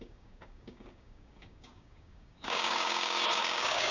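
A few light tool clicks, then about two and a half seconds in a power tool runs in one steady burst of about a second and a half, undoing a front motor mount bolt on a Harley-Davidson Knucklehead engine.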